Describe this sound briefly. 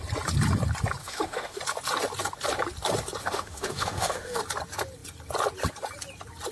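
Water splashing and trickling as a fine-mesh hand net is worked through shallow pond water at the bank, with many small crackling splashes.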